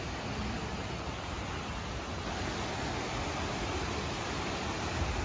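Steady rush of a waterfall, an even, constant noise that gets a little louder about two and a half seconds in. A brief low thump comes near the end.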